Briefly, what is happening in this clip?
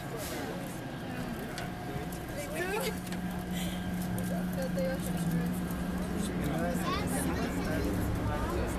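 Automated airport people-mover train running between stations, heard from inside a crowded car.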